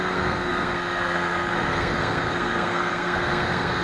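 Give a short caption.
FX61 flying wing's electric motor and propeller droning steadily in flight, picked up by the onboard camera along with rushing air.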